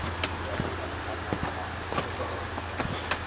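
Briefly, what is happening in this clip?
Irregular footsteps and scuffs on loose dry dirt over a steady low hum.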